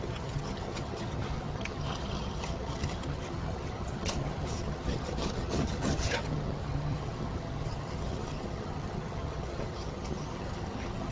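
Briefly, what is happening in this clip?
Fillet knife slicing along a glasseye snapper, with soft scrapes and a few light clicks of the blade against the flesh and the plastic cutting board, over a steady background hiss.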